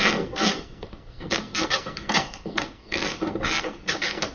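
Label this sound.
ratchet wrench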